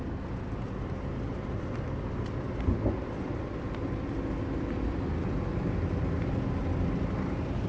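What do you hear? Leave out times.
City street traffic noise: vehicles running on the road.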